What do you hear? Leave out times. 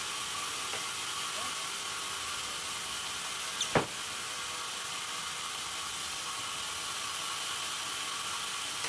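Vertical band saw running and cutting through a pine log, a steady hiss of the blade in the wood.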